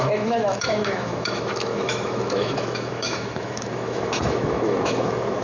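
Spoons and forks clinking and scraping on plates during a meal, a scattering of sharp separate clinks.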